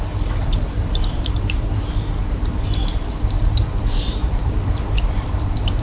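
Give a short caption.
Aquarium water trickling and dripping from the filter's glass lily-pipe outflow, a continuous scatter of small drips and bubbles, with a faint steady hum underneath.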